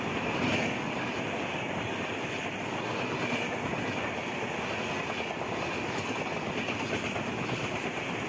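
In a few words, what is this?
train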